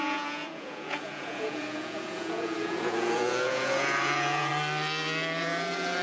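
Several motorcycle engines running and revving at once, their pitches overlapping and gliding up and down. The sound dips about half a second in and picks up again a second later.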